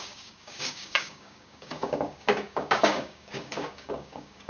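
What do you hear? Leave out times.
Packaging being handled: items lifted out of a cardboard motherboard box, and a motherboard in its plastic anti-static bag picked up and set down, giving irregular rustles, crinkles and light knocks.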